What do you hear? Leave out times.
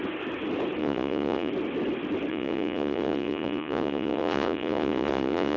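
Steady engine and road noise of a moving vehicle, heard from inside as it drives.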